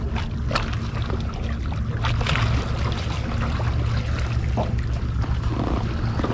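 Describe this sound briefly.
Small waves lapping against a plastic kayak hull over a steady low rumble of water and wind, with a few light scattered taps and clicks.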